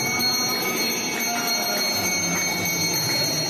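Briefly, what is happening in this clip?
Continuous metallic ringing of temple bells during an arati lamp offering, steady and loud, over a busy din of the crowd.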